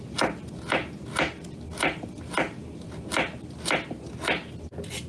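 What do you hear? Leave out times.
A ceramic knife chopping celery on a wooden cutting board.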